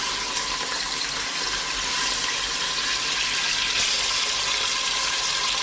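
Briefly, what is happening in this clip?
Seasoned beef chunks sizzling in hot oil in a stainless pressure cooker.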